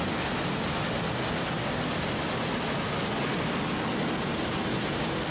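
Steady rush of falling water: an even, unbroken hiss.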